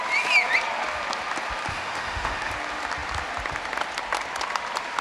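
An audience applauding steadily in a large hall. A short, high-pitched cry rises above the clapping about half a second in.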